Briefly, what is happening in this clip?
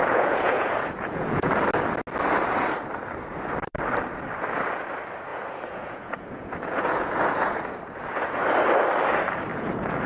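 Rushing noise of skiing downhill.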